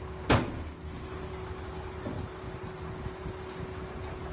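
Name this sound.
dump truck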